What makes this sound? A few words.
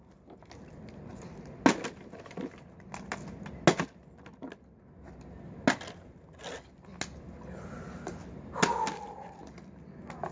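water bottle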